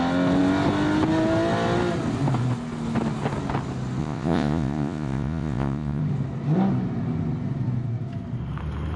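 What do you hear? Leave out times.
Porsche 718 GT4's 4.0-litre flat-six through an aftermarket race exhaust and headers, accelerating hard with rising revs and several upshifts where the pitch drops back.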